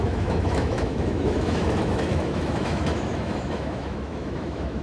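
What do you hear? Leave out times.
New York City subway train on the elevated J/M line.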